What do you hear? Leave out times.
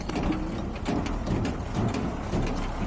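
A heavy diesel engine idling with a steady low rumble, under irregular crunching and clicking on gravel.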